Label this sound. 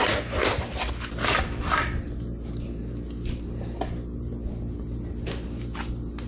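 cardboard box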